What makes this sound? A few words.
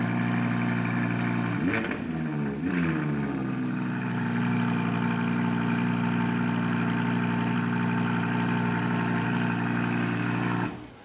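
car engine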